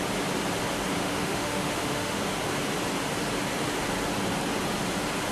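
Belt linisher switched on: its motor and sanding belt run up to speed within about a second, then run steadily with an even hiss and a faint hum.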